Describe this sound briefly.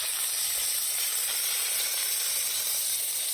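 Steaks frying in hot oil on a round pan over a wood fire: a steady, loud sizzle with scattered small pops and crackles.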